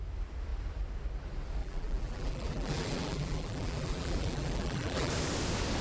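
A large ocean wave breaking, a rushing surf noise that grows louder and brighter as the whitewater crashes down.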